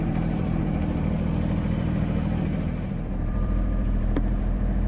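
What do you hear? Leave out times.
Mahindra 1626 compact tractor's three-cylinder diesel engine running steadily while it powers the backhoe digging out stumps. Its tone changes abruptly a few times.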